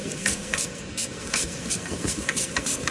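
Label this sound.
spray bottle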